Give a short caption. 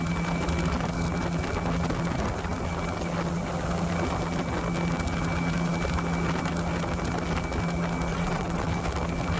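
Light aircraft's engine and propeller running steadily in cruise, heard from an open cockpit with heavy wind rush over the microphone; a constant low hum and a faint high whine under the wind noise.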